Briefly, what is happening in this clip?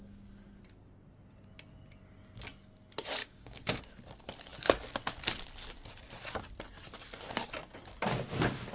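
Plastic shrink-wrap being torn and crinkled off sealed boxes of baseball trading cards, with irregular taps and knocks from the cardboard boxes being handled.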